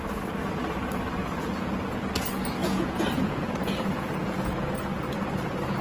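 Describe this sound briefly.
Steady low hum and room noise, with a few faint clicks.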